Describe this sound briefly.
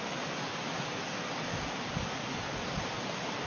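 Steady rushing of stream water pouring over rocks down into a sinkhole that has opened in the streambed.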